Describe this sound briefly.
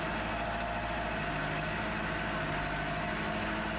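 Valtra N123 tractor's diesel engine idling.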